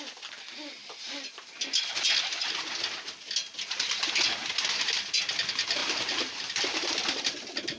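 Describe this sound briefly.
Domestic pigeons cooing inside a wooden loft, with louder rustling, scraping and scattered knocks over most of the clip.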